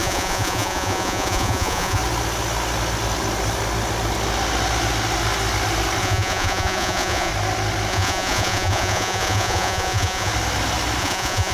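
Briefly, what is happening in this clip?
Belarus tractor diesel engines running steadily under load while pulling a disc plough through the soil.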